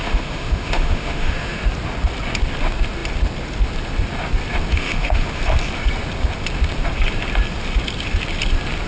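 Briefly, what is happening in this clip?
Mountain bike rolling over a gravel dirt road, picked up through a camera mounted on the handlebar: a fairly quiet, uneven run of low bumps and knocks from the tyres and frame, with a few sharp clicks along the way.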